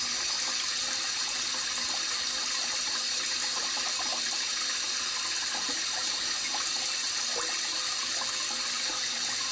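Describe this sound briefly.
Tap running steadily into a stainless steel sink partly filled with water: a continuous, even splashing rush.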